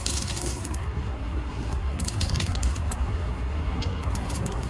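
Water wrung out of a soaked microfiber towel splashing and spattering onto a concrete walk, in a strong spell at the start and another about two seconds in, over a low steady hum.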